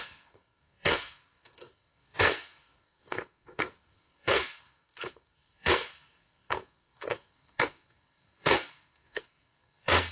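Machete chopping into a bamboo pole near its base: sharp, hard strikes about every second or so, with lighter taps in between.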